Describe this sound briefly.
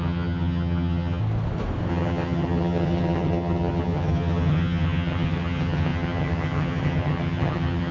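Motor scooter being ridden through city traffic.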